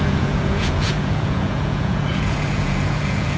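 Steady low hum of a running electric water pump in a cooling loop, with two quick clicks about half a second in.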